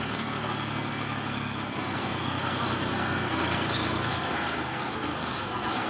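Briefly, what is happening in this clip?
Steady engine-like running sound, like a tractor, wavering a little in pitch.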